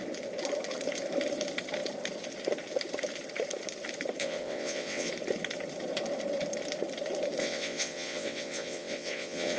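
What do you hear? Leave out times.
Underwater sound picked up through an action camera's waterproof housing.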